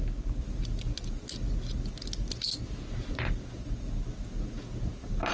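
Small metallic clicks and light taps as the head of a Darwin safety razor is handled and worked with the fingers, with a sharper click a little under three seconds in. Two softer brushing noises follow later.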